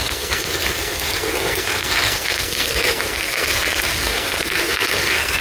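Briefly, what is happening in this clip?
Steady crackling and crunching from moving along a gravel path through dry grass.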